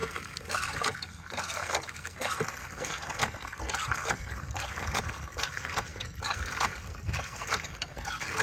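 Water splashing and sloshing in uneven surges, about once or twice a second.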